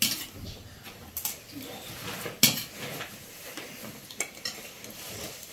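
Spoons clinking against plates as rice is served at a meal: a handful of faint, scattered clinks.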